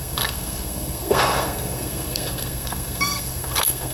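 Household iron pressed and slid over pinned, pleated cotton fabric, giving soft hisses. Two short high-pitched chirps come about three seconds apart, and a sharp click comes near the end.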